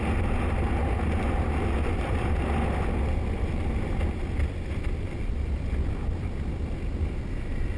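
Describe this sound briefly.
Wind rushing over the microphone of a camera mounted on a moving bicycle, with the tyres running on tarmac.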